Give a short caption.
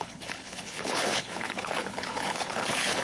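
Zipper on a nylon backpack's outer compartment being pulled open and the contents handled, with irregular crinkling and rustling throughout.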